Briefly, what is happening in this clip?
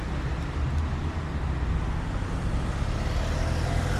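Street traffic.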